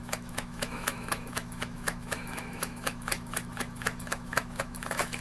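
A deck of tarot cards being shuffled by hand, the cards slapping and flicking against each other in a quick, even run of clicks, about five or six a second.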